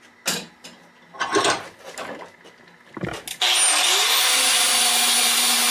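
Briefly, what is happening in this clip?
Hammer blows on red-hot O1 steel over the anvil's hardy, cutting the blade blank.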